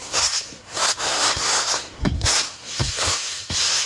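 Black gram grains rubbed and swept by hand across a woven bamboo winnowing tray, a dry rustling scrape in repeated strokes.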